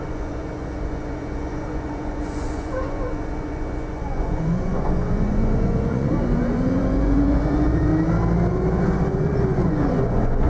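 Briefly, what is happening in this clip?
Wright StreetLite Max bus heard from inside the passenger saloon.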